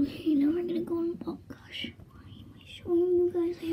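A girl's soft, breathy voice holding a few steady notes without words, in two short phrases with a pause between them.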